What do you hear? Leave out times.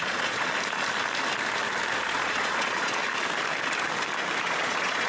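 A crowd applauding.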